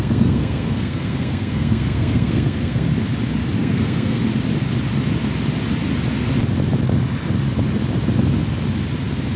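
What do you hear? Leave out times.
A loud, steady low rumble with a wind-like hiss over it, unchanging throughout.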